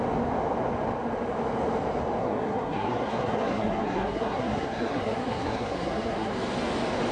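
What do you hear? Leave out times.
700 Series Shinkansen bullet train arriving along a station platform, its carriages passing close by with a steady, loud rush of wheel and air noise.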